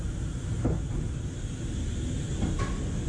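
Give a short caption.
A streetcar rolling slowly along the carbarn track, with a steady low rumble and scattered clicks and knocks.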